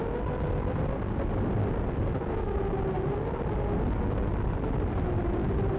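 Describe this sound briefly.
LDE180 racing quadcopter's brushless motors and propellers whining over heavy hiss, the pitch wavering up and down with the throttle.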